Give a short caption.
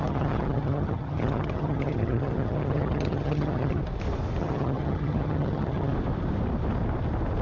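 Wind buffeting the microphone of a camera on a moving bicycle: a loud, steady rumble that does not let up.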